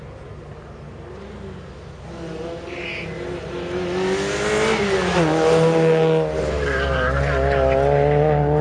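Citroen Xsara rallycross car's engine at high revs, growing louder as it races toward and past. The note drops sharply about five seconds in as it goes by, then holds steady as the car pulls away.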